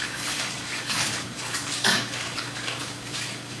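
A quiet pause in a courtroom broadcast heard through a television's speaker: faint rustling and room noise over a steady low hum, with a couple of slightly louder stirrings about one and two seconds in.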